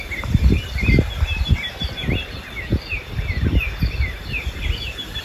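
Birds calling: a dense run of short, quick chirps that rise and fall, several a second, over a thin steady high tone. Low rumbles sound underneath, strongest in the first second or so, then fainter.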